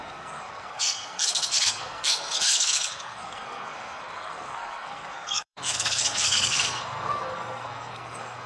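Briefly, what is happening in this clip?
Toucans calling.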